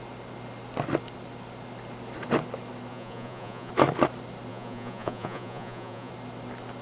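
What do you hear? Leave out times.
Camera handling noise.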